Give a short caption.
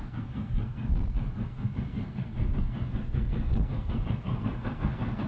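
A steady, fluctuating low rumble.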